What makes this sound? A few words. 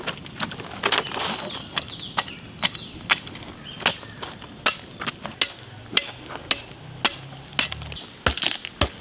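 cleaver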